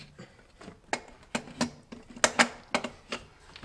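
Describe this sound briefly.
Irregular sharp metallic clinks and knocks of hand tools and metal parts being handled while a starter motor is fitted to a Subaru engine.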